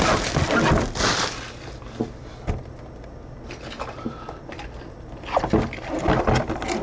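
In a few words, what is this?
plastic wrap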